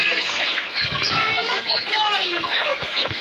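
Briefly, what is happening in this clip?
A flock of free-range chickens and young chicks clucking and peeping all at once in a dense, continuous chatter while they feed on scattered grain.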